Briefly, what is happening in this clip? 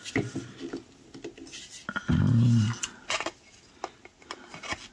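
Hard plastic clicking, knocking and scraping as a Juylux RGB light bar is worked into its plastic base stand, with many sharp clicks scattered through.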